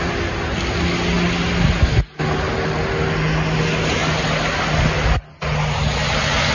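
Steady outdoor rumble with a low, even engine drone from a small motorboat running across the river. The sound cuts out briefly twice.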